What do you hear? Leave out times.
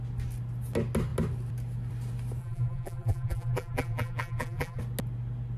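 Kitchen handling: scattered clicks, knocks and a couple of short rustling scrapes.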